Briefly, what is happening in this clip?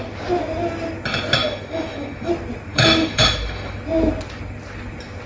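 Eating sounds: noodles slurped and chewed.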